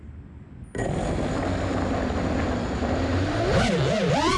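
FPV racing quadcopter's brushless motors and propellers, heard from the onboard camera, throttling up sharply about a second in as the drone launches. Near the end the motor whine rises and falls in pitch as the throttle is worked in flight.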